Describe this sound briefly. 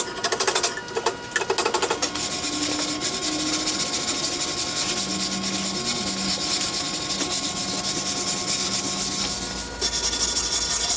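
A hand tool scraping and shaving a wooden axe handle clamped in a vise.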